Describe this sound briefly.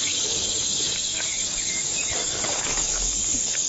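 A steady, high-pitched chorus of summer insects droning without a break, with a few faint ticks now and then.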